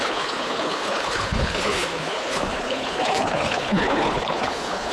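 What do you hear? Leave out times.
A stream flowing, a steady rush of running water.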